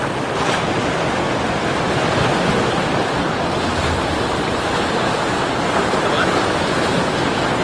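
Ocean surf washing steadily against a rock breakwater, with wind buffeting the microphone.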